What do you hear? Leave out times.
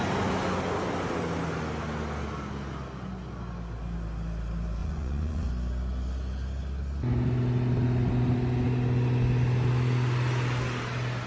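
Heavy fire-truck engines running steadily at low revs.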